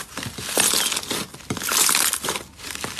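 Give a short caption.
Thick slime stretched and squeezed by hand, making irregular sticky crackles and pops.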